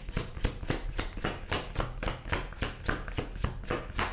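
A deck of tarot cards being shuffled by hand: the cards slap and click against each other in a steady rhythm, about four sharp clicks a second.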